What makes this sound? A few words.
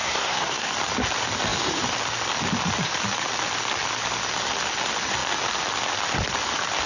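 forest ambience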